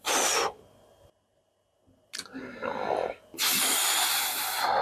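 A man breathing close to the microphone: a short exhale just after the start, a click about two and a half seconds in, then a longer, louder sigh-like exhale near the end.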